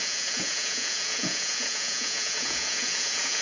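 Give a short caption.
Kitchen tap water running in a steady stream into a stainless steel bowl of soaked navy beans, filling it with fresh soaking water.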